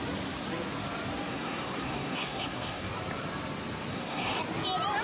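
Steady rush of water from a river-rapids raft ride, with a cascade pouring down from a tipping prop boat onto the churning rapids. Excited, high-pitched voices shout over it, loudest near the end.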